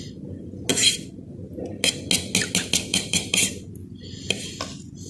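Metal spoon stirring a thin custard mix of egg yolks and milk in a bowl, clinking against the bowl in a quick run of about a dozen taps. There is a single tap before the run and two more after it.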